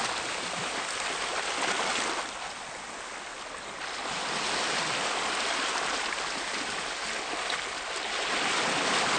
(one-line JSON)
{"title": "Peníscola, Castelló, Spain - LIQUID WAVE Calm Sea, Laps, Water on Rocks, Fizzy, 0.2m", "date": "2018-08-05 17:30:00", "description": "Peníscola, SPAIN\nNatural Park of Serra d'Irta - Coves\nREC: Sony PCM-D100 ORTF", "latitude": "40.27", "longitude": "0.32", "timezone": "GMT+1"}